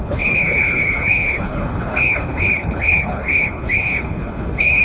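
A signal whistle blown as a command: one long blast, then about seven short blasts at the same high pitch, the last few more widely spaced, over a low hum of stadium crowd noise.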